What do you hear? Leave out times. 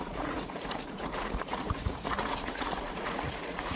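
Scott Spark 960 full-suspension mountain bike rolling fast over loose stones and dry leaves: tyres crunching on the gravel, with many irregular knocks and rattles from the bike as it hits the rocks.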